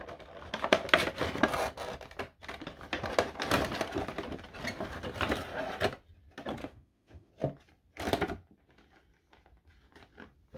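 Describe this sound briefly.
A cardboard Funko Pop box being opened and the vinyl figure worked out of its plastic insert: crinkling plastic, rustling and clicking cardboard.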